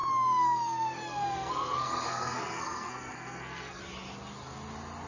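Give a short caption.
Emergency vehicle siren wailing in long slow cycles: the pitch rises, falls.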